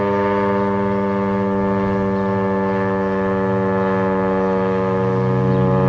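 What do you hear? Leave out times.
Federal Signal STH-10 single-tone outdoor warning siren sounding a sustained tone, its pitch sinking slowly.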